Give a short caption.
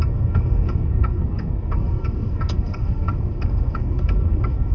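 Car driving with its windows open: road and engine rumble, growing louder as it pulls away from a standstill and picks up speed.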